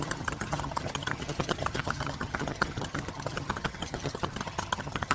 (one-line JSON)
{"title": "St. Gallen (CH), walking with suitcase", "description": "walking with a trolley, changing subsoil (pebbles, concrete etc.). recorded june 8, 2008. - project: \"hasenbrot - a private sound diary\"", "latitude": "47.43", "longitude": "9.38", "altitude": "663", "timezone": "GMT+1"}